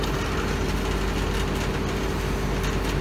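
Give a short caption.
Steady low hum with a faint steady tone running through it: background machine or room hum with no distinct events.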